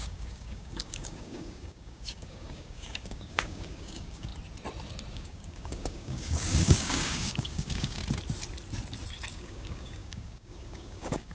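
A cat crunching and chewing pieces of freeze-dried chicken, with faint crisp crunches now and then. There is a short, louder stretch of noise about six seconds in.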